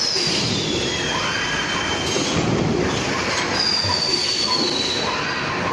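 Robotic bag palletizing line machinery running with steady mechanical clatter, twice breaking into a high squeal that slides down in pitch over a second or two.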